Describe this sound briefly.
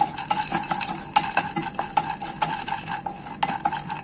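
Mixed nuts (almonds, cashews, walnuts) stirred while dry-roasting in a frying pan. The spatula and nuts clatter against the pan in quick runs of clinks and scrapes, and the pan rings, over a steady low hum.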